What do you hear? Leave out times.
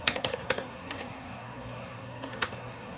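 Typing on a laptop keyboard to enter the 'boot cdrom' command.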